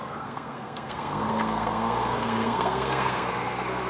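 A motor vehicle's engine running nearby, a steady hum that grows louder about a second in.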